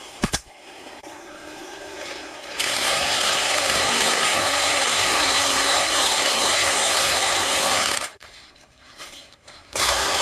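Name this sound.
power drill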